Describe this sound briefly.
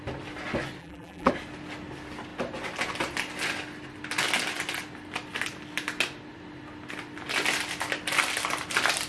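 Crinkling of a foil-and-plastic snack bag of tortilla chips as it is handled and worked open. It comes in bursts of crackle.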